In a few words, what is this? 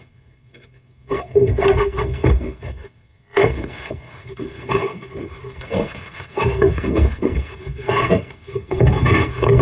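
brush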